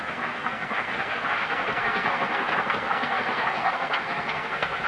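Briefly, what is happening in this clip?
Steam locomotive hauling a passenger train, heard from a distance: a steady rush of exhaust and the rumble and clack of coaches on the rails.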